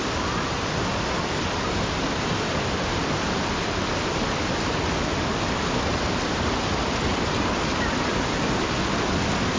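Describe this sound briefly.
Waterfall cascade: whitewater rushing and splashing over boulders close by, a steady, unbroken rush of water.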